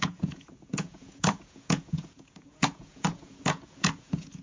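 Clear-glue slime being pressed and squished with the fingers, giving sharp wet clicks and pops about two to three times a second at uneven spacing.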